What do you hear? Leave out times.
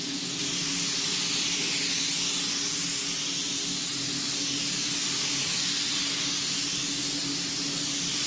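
Air-fed gravity spray gun hissing as it sprays paint onto a car door.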